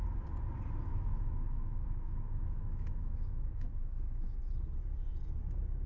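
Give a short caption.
A car driving along a road, its engine and tyres making a steady low rumble.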